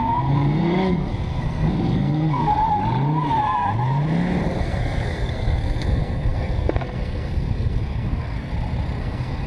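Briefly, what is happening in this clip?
A drift car's engine revving up and down over and over as the car slides, with tyre squeal.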